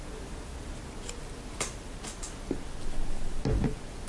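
Light handling of small tools on a tabletop: a few faint clicks, as of tweezer tips, then a louder rustle with two dull knocks about three seconds in as an arm reaches across the table.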